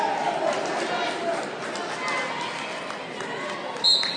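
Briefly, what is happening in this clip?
A referee's whistle blown in three short, shrill blasts.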